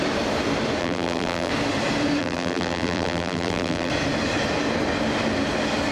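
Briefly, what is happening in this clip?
Long freight train of autorack cars rolling past close by, its steel wheels running evenly on the rails.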